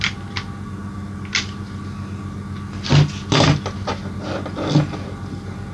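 A few light plastic clicks as a DIP chip is worked in a plastic IC lead-straightening tool, then a louder clatter of knocks about three seconds in as the tool is put down on the cutting mat and the circuit board is handled, with a last knock over a second later.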